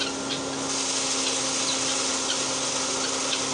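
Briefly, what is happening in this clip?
Electric-motor-driven posho mill running steadily as it grinds maize into flour: a constant hum with a rush of noise and scattered small ticks.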